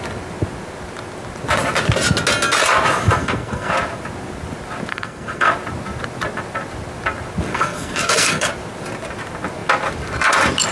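Aviation snips cutting notches into galvanized sheet steel: several spells of quick, sharp metallic snips with short pauses between.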